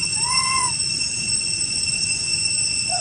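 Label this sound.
monkey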